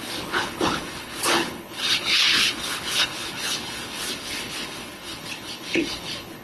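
Stiff-bristled scrub brush worked back and forth over a wooden cabinet door wet with surface cleaner, scrubbing off built-up kitchen grease: a faint rasping rub in repeated strokes, loudest about two seconds in.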